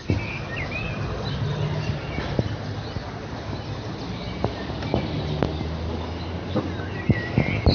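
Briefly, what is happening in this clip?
Outdoor ambience with small birds chirping now and then, and several sharp clicks or knocks scattered through it.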